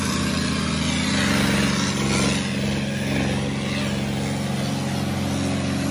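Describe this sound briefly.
Farm tractor's diesel engine running steadily under way, heard from the driver's seat.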